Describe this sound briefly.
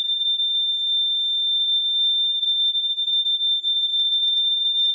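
Smoke alarm sounding a loud, steady, high-pitched tone during an alarm test.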